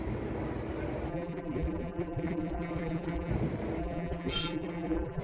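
Steady low engine rumble with a held hum through most of it, and one short high squeak about four and a half seconds in.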